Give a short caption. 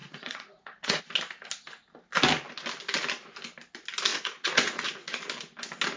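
Plastic bait packet crinkling and crackling in the hands as it is handled and opened, in several spells of quick crackles with short breaks.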